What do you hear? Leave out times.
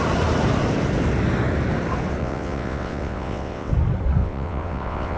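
Waves washing onto a beach.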